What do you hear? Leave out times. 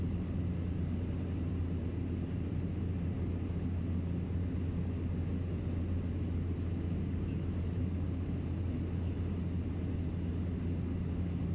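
Aircraft engine and propeller running steadily in cruise: a constant low hum with a few steady higher tones over it.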